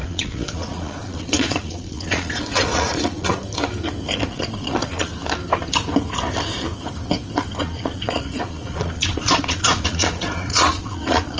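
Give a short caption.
Close-miked eating of a whole roast chicken: irregular wet chewing, the crackle of crisp skin and meat being torn and bitten, over a steady low hum.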